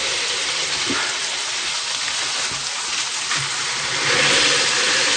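Ground beef patties sizzling on a hot electric flat-top griddle, about 375 °F, as they are smashed flat with a foil-wrapped pan. The sizzle grows louder about four seconds in, as a patty is pressed down.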